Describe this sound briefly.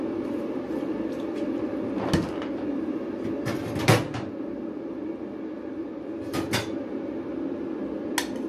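Broth boiling steadily in an ECG MH 158 electric multifunction pot, with scattered clinks and knocks of utensils and ingredients against the pot.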